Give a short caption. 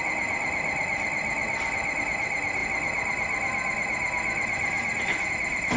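A continuous high-pitched warbling alarm tone that holds steady and unchanging.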